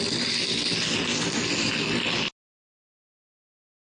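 Semolina-coated fish frying in shallow oil in a pan, a steady faint sizzle; the sound cuts off abruptly about two and a half seconds in, leaving silence.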